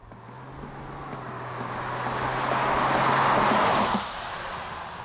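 A car driving past: road and tyre noise swells to a peak about three and a half seconds in, its low engine hum drops away, and the noise then fades off.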